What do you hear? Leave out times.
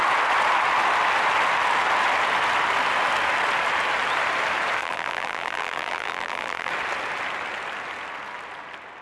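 Crowd applause.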